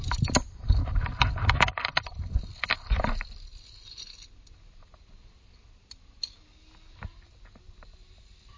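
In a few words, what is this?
zipline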